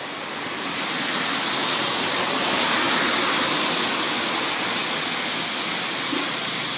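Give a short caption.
A vehicle passing on a wet road.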